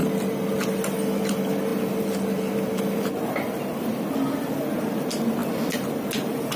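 Wooden chopsticks clicking sharply as they pick up noodles from a metal plate: a few clicks about half a second in and a cluster of louder ones in the second half, over a faint steady hum that stops about halfway.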